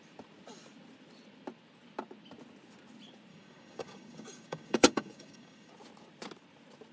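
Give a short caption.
Scattered small clicks and knocks of hands handling tools and small hardware.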